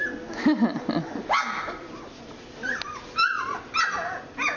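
Three-week-old poodle puppies yipping and whimpering as they play, a string of short high calls that slide up and down in pitch.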